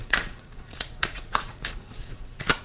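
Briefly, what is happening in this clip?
Tarot deck being shuffled by hand.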